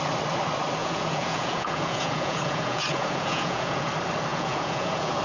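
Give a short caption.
Steady rushing and burbling of a stream, with scattered sharp clicks over it.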